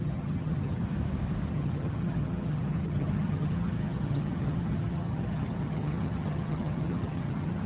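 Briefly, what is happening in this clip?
The Chippewa River in major flood, its brown floodwater rushing and churning over rapids in a steady noise, with a low rumble underneath that swells and fades.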